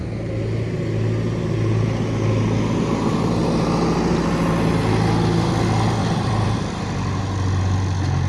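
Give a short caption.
A JCB 3DX Eco backhoe loader's diesel engine runs steadily as the machine works.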